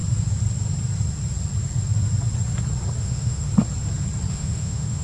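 Steady high-pitched insect drone over a low rumble, with one faint click a little before four seconds in.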